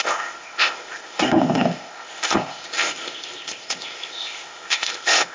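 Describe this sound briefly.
Several separate knocks and clunks as a welded steel dive-ladder bracket is set down and positioned on a fibreglass boat. One of the later knocks leaves a short metallic ring.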